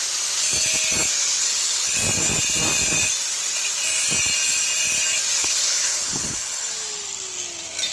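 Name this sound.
angle grinder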